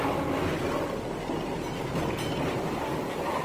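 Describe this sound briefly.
Vintage Porto street tram running along its track, heard from inside the car: a steady rumble of wheels and running gear.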